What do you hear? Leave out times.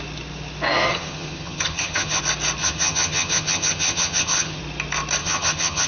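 A thin sanding stick rubbed back and forth over the glued seam of a plastic model kit, sanding it smooth.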